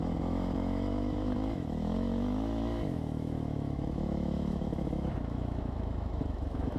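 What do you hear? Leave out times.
Dirt bike engine heard from the rider's own helmet camera, running rough at low speed.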